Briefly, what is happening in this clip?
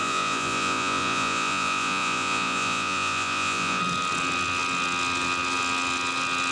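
E-flite Apprentice S 15e RC plane in flight, heard from on board: its brushless electric motor and propeller whine steadily.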